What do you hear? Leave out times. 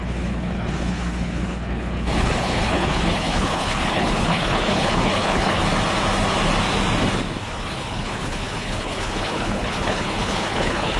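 Heavy machine engine running steadily under a loud rushing noise.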